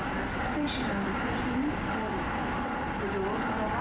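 Tsukuba Express electric commuter train running at speed, heard from inside its rear cab: a loud, steady rumble of wheels on rail with a faint steady tone, and a few short hisses.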